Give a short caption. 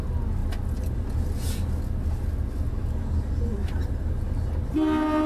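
Pingxi Line diesel railcar running with a steady low rumble, heard from the front cab.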